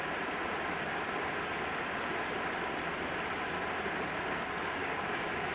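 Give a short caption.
River water spilling over a low weir and rushing through a shallow riffle: a steady, even rush that does not change.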